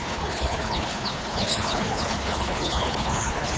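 Great spotted woodpecker pecking at tree bark: two sharp knocks, the louder about one and a half seconds in. Around them are short, high, thin falling chirps of small birds.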